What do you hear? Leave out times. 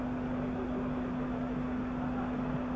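Steady hiss-like background noise with a constant low hum under it, the soundtrack of an old 1971 match film between bits of commentary.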